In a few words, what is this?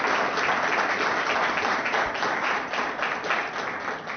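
applause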